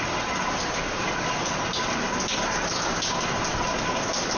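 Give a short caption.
Shower head running, water spraying and pattering steadily onto the shower floor, with scattered sharp ticks through it.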